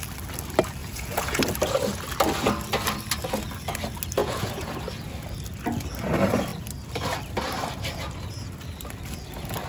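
Live fish flapping and slapping with water splashing and dripping as a fish trap is emptied, heard as irregular taps and slaps.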